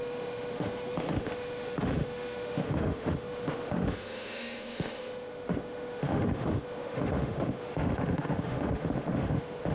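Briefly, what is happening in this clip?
Bissell CleanView upright vacuum running through its hose, which has a plastic cup as a nozzle: a steady motor hum with a high whine.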